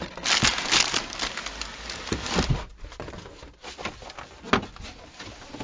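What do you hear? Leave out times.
Cardboard scraping, rustling and knocking as the large printed outer box of a LEGO set is slid off its white inner box and a loose cardboard panel is handled, with irregular knocks.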